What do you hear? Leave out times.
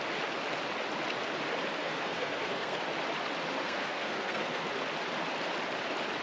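Shallow river water rippling over rocks in a riffle: a steady, even rushing.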